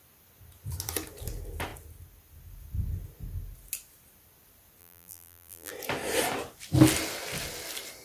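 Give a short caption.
Hands handling a Samsung Galaxy A-series smartphone and its parts.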